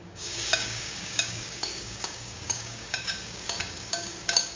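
Spaghetti-and-semolina batter sizzling on a hot cast iron tawa as it is poured on. The sizzle starts suddenly about half a second in, with light sharp ticks about twice a second.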